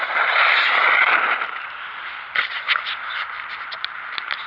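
Arrma Typhon 4S electric RC buggy running on snow: a swell of motor whine and tyre hiss peaks about a second in and fades, then a scatter of sharp scraping clicks follows.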